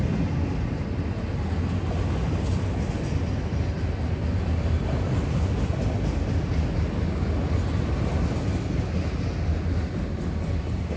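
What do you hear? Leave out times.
Autorack freight cars rolling past close by: a steady rumble of steel wheels on the rails, with some clickety-clack.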